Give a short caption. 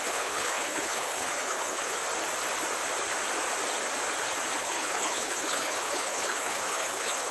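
Running water, like a flowing stream: a steady, even sound that does not change throughout.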